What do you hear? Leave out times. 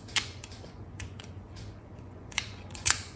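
Sharp, irregular clicks of plastic parts from the housing of a Braun Series 5 electric shaver being handled and snapped together during reassembly.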